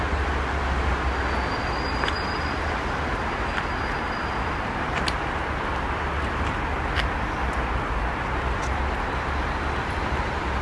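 Steady city street background noise with a low rumble, and a few faint clicks scattered through it.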